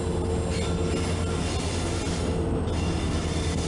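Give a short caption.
Express train running, heard from an open coach window just behind its WDP4D diesel-electric locomotive: the engine drones steadily throughout.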